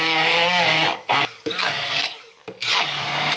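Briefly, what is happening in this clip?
Immersion (stick) blender puréeing chickpeas, onion, garlic and cilantro in a tall cup.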